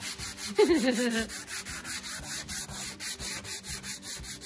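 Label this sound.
sandpaper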